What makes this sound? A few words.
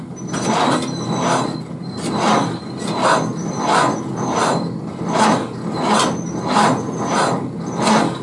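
car engine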